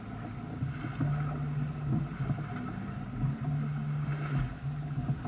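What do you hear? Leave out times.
Water rushing and splashing along the hull of a sailboat under way, mixed with wind buffeting the microphone.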